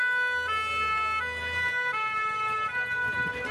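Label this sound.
siren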